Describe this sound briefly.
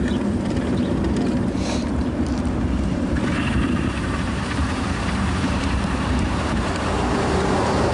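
Riding noise picked up by a bicycle rider's action camera: a steady rumble of wind and road with scattered clicks and rattles.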